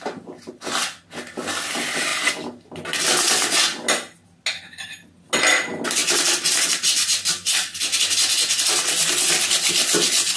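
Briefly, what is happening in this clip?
Hand sanding of a bare wooden stair handrail frame.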